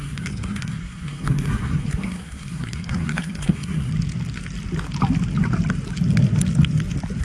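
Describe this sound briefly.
Muffled underwater sound picked up by a submerged camera.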